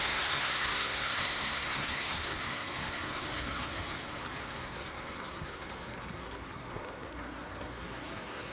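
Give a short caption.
Chicken pieces and onions sizzling loudly in a hot pan as a little water goes in.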